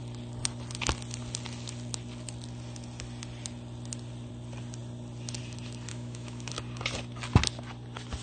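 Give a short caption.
Clear plastic protective film slowly peeled off a prep mat, giving sparse crackles and ticks as it separates.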